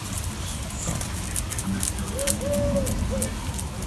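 A dove cooing faintly in the distance: three soft notes, about two seconds in, the middle note the longest. Scattered light ticks and patter sound throughout.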